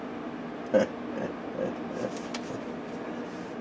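A short grunt from a man about a second in, followed by a few faint clicks and handling sounds, over a steady machine hum.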